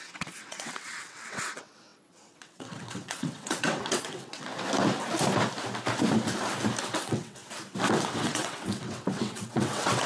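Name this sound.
packaging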